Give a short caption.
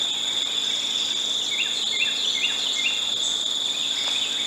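A steady, unbroken high-pitched insect drone.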